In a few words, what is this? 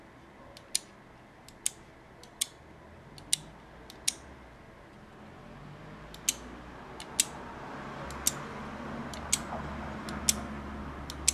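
relay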